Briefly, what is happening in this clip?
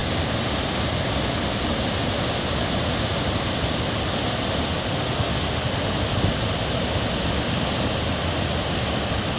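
Steady, unbroken rush of the Ouzoud waterfalls, a tall cascade pouring into its plunge pool.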